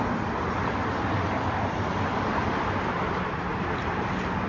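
City street traffic noise: a steady hum of passing cars, with a low steady drone joining about three and a half seconds in.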